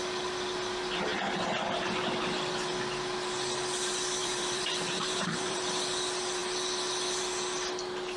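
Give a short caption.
Hot-air rework station blowing steadily with a low hum while an HDMI port is desoldered from a circuit board.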